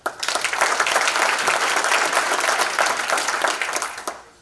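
An audience applauding: about four seconds of steady clapping that dies away near the end.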